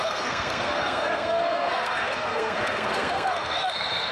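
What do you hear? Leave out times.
Basketball being dribbled on a hardwood gym floor during a youth game, under a steady hubbub of spectators' and players' voices and calls.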